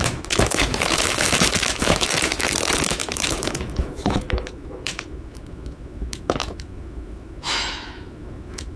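Clear plastic bag around a costume mask crinkling and crackling as it is handled. The crackle is dense for the first three and a half seconds, then thins to scattered crackles, with a short rustle near the end.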